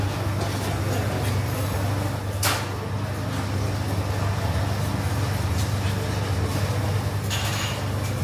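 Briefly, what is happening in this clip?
Commercial kitchen noise.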